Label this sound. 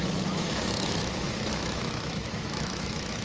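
kart engine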